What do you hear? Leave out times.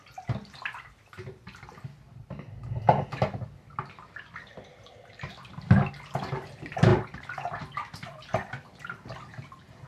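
A hand stirring and splashing water in a bathroom sink to whip up a whirlpool.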